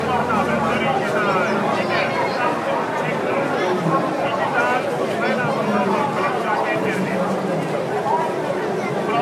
Touba, Senegal - On Illa Touba - Grand Magal
Sounds of people and vehicles on one of the main roads that runs to the Great Mosque of Touba, during the Grand Magal in October 2019. The Illa Touba was almost completely closed to vehicles to accommodate all of the people that visit the city and walk to the Mosque.
Département de Mbacké, Région de Diourbel, Sénégal, 17 October, 12:02